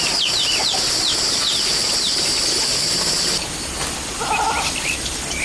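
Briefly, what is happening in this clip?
Outdoor farm-garden ambience.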